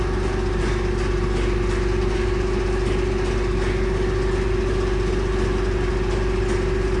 Cragside pump house
demonstration pump at Cragside - the first home in the world to have hydroelectric power.